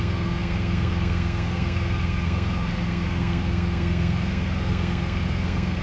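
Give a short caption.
Light aircraft's piston engine and propeller running steadily at takeoff power, heard from inside the cabin as a deep drone.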